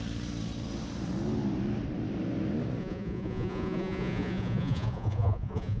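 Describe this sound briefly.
Quad bike (ATV) engines running and revving, pitch rising and falling as the riders speed up and slow down on dirt, with a few abrupt changes in the sound where clips are cut together.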